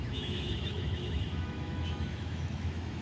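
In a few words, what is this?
train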